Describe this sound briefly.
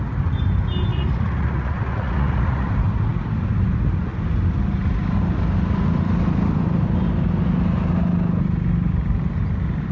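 City road traffic.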